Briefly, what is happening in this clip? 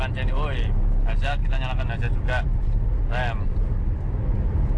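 Steady low engine and road rumble inside the cabin of a 2014 Suzuki Karimun Wagon R cruising at highway speed. A person's voice comes and goes over it.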